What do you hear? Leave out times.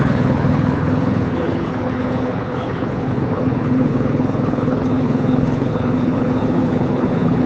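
Road traffic: a steady rumble.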